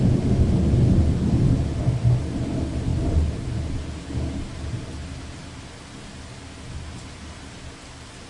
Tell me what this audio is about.
thunder noise 001
single thunder burst with light rain
thunder, field-recording, rain